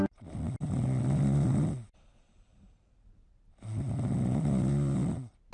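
Two long, slow snores with a rasping rumble and a pause between them, then a short sharp knock near the end.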